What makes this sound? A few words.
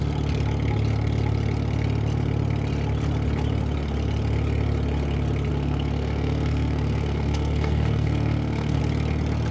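tractor engine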